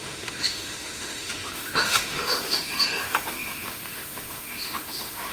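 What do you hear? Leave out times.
Chickens clucking in the background while a person crunches into and chews a small apple.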